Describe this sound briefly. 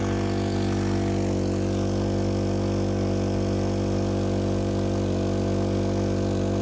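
Mini striker portable fire pump's small four-stroke engine running steadily under load, pumping water, with the fuel valve shut off so that it burns the remaining fuel out of the carburettor.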